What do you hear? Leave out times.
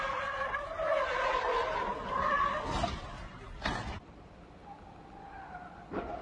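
Car tyres squealing as a car slides sideways.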